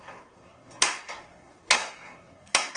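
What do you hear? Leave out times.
Hand hammer striking a fullering tool held on a warm railroad spike that rests on a sheet of aluminum over the anvil, lightly marking the cut line for a tomahawk blade.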